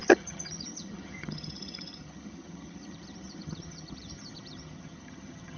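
Small birds chirping, with a short rapid trill about one and a half seconds in and more chirps a couple of seconds later. A low rumble comes in about two-thirds of the way through.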